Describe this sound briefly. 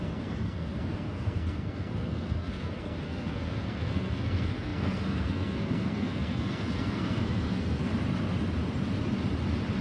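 A freight train of railway tank wagons rolling past on the rails, a steady heavy rumble of wheels on track.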